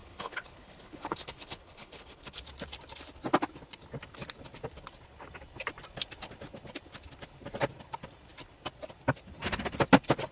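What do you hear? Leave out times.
Handheld butane blow torch running steadily.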